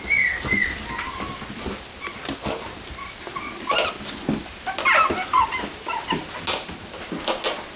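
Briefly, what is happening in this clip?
Mini Shichon puppies at play, giving short high-pitched squeaks and yips, with scattered sharp clicks and knocks.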